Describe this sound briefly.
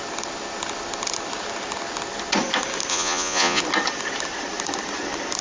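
Cassette deck transport: a key clicks.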